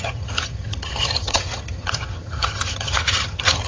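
Paper and card pieces being handled and shuffled: irregular rustling with short crisp snaps, the sharpest about one and a half seconds in.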